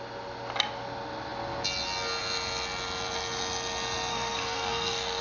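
Jointer running with a steady machine hum, with a sharp click about half a second in. About one and a half seconds in, its cutterhead starts cutting the edge of a plywood blank, taking a shallow pass of about 3/16 inch, and a louder, bright cutting noise joins the hum.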